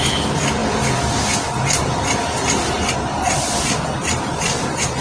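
Orange-handled fabric scissors cutting through shiny green lining fabric along a chalk line, a faint, repeated snip about twice a second.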